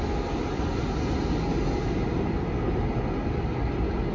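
Ex-Victorian X class diesel-electric locomotive running as it pulls away into the distance: a steady low rumble.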